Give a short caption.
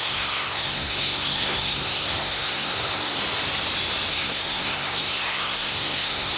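Power grinder with a cut-off wheel cutting sheet steel.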